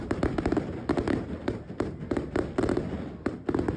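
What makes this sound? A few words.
fireworks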